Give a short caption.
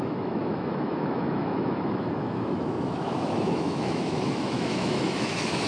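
Ocean surf washing against shoreline rocks, with wind buffeting the microphone.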